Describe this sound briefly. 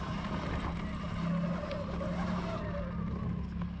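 Polaris Sportsman 850 ATV engine running at a steady pace while riding a trail, with a fainter whine over it that rises and falls in pitch.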